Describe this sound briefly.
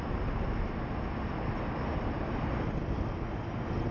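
Loud tyre roar on asphalt, heard from a front-bumper mount on a Mazda MX-5 ND2, with the car's four-cylinder engine and exhaust audible underneath.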